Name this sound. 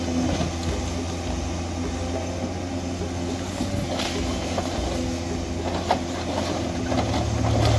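harvester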